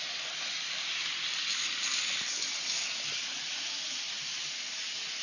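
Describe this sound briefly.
KATO N gauge model train running on its track: a steady, fine rattling hiss of wheels and motor that swells and fades as the train passes, with a few sharp clicks.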